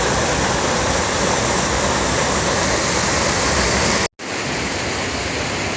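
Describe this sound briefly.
River water rushing over small rocky cascades, a steady, unbroken rush.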